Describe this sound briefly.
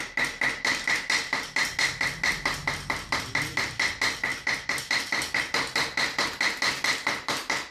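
Meat cleaver chopping raw pork into mince on a round wooden chopping block.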